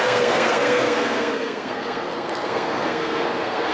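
NASCAR Cup Series stock cars' V8 engines running at racing speed. A car goes by with its pitch falling away and the sound fading over the first couple of seconds, then the engine note builds slightly again near the end.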